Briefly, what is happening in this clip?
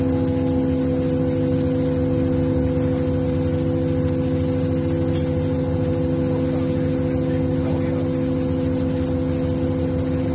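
Tugboat's engines running with a steady drone: a constant hum over a low rumble that does not change.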